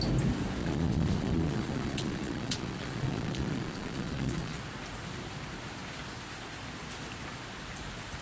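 Thunder rumbling and fading away over the first few seconds, over steady heavy rain, with a few sharp raindrop ticks close by.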